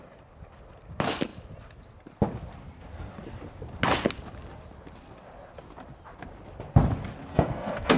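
Rifle gunfire on a firing line: about six sharp shots at uneven intervals a second or two apart, the last three coming within about a second near the end.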